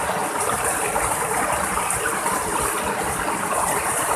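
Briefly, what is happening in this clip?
Small rocky stream splashing steadily over low cascades between boulders.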